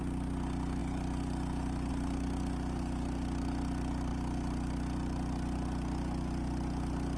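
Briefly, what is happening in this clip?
Portable band sawmill's small engine running steadily as the band blade saws lengthwise through a log.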